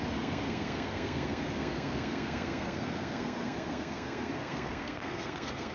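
Steady low rushing of sea wind and gentle surf at the shore, with a couple of faint ticks near the end.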